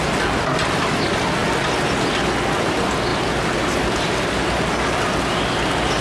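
Steady, even wash of outdoor ambient noise, with one sharp click just under half a second in.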